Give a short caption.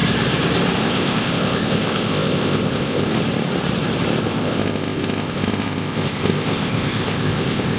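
A single Wright R-1820 Cyclone nine-cylinder radial engine of a Boeing B-17 running steadily at low power just after start-up, with its propeller turning and the other three engines not yet started.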